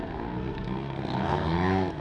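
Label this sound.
RC airplane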